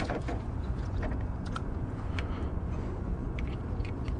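Steady low rumble of wind buffeting the microphone over open water, with scattered light clicks and taps from handling on the boat.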